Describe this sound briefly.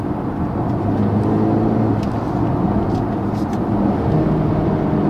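Mercedes-AMG GLB 35's 2.0-litre four-cylinder engine heard from inside the cabin over steady tyre and road noise while driving.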